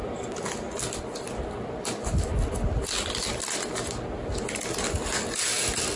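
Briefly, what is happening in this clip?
Small parts being handled on a desk: scattered light clicks and taps of tiny screws and a small plastic parts bag.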